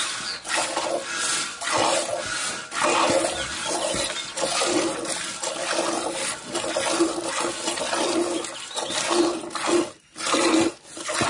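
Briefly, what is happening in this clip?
Milk squirting into a steel pail as a cow is hand-milked.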